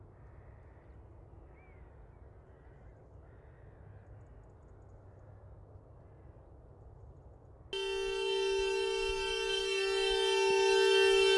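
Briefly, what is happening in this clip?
Two long held blasts of a two-note horn.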